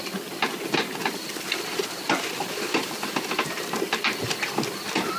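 Scattered light clicks and taps, irregular and a second or so apart.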